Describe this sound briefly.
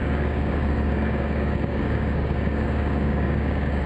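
Cessna 172 light aircraft in flight: its piston engine and propeller drone steadily with a strong low hum, with no change in pitch or level.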